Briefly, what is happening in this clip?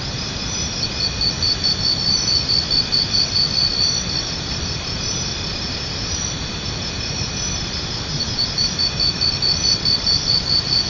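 Chorus of insects: several steady high-pitched trills.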